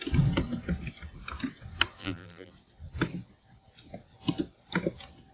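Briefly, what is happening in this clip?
Typing on a computer keyboard.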